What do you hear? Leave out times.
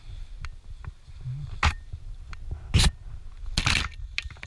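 Tree branches cracking and leaves rustling against a rope jumper as he is lowered on the rope into the treetops. There are a few sharp cracks.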